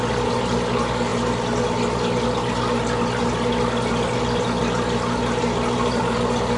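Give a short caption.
Air-driven aquarium sponge filter bubbling steadily, with a steady low hum underneath.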